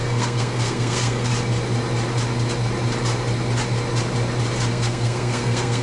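A steady low electrical hum with several higher overtones, with faint irregular ticks over it.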